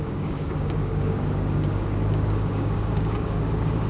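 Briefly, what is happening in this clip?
Car engine and tyre noise heard from inside the cabin while driving on a wet road: a steady low drone whose pitch steps down and back up a few times as the speed changes.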